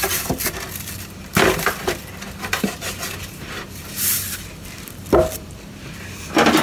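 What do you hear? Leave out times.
Gloved hands handling a raw pig head in a disposable aluminium foil pan as it is rubbed with seasoning: irregular knocks, crinkles and rubbing of the thin foil pan.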